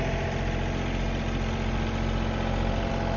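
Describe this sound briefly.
John Deere compact tractor's diesel engine running at low speed while it backs a utility trailer on a 3-point trailer mover.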